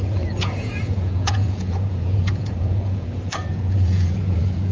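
A 6 mm Allen wrench tightening a bicycle pedal into an aluminium crank arm: a few sharp metal clicks as the wrench works in the spindle, one louder about three and a half seconds in, over a steady low hum.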